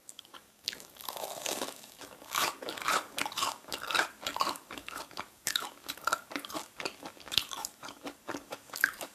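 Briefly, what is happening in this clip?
Crunchy bites and chewing of a fried mozzarella hot dog coated in potato cubes, heard close up through a clip-on microphone.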